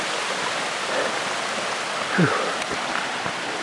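Creek water rushing in a steady, even hiss.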